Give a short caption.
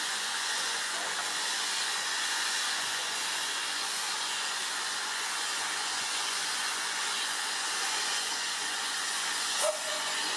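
LNER Class Y7 0-4-0T steam tank locomotive moving slowly with a short train, steam hissing steadily from around its cylinders, the sign of open cylinder drain cocks.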